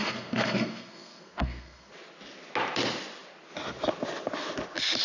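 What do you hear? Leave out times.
Plastic screw lid of a large tub being twisted and wrenched open, with its tamper ring tearing off.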